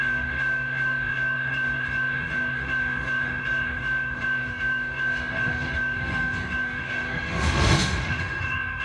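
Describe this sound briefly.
Railroad crossing bell ringing steadily while freight cars roll across the crossing, their wheels rumbling on the rails.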